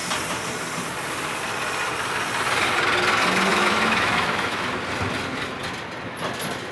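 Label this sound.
background noise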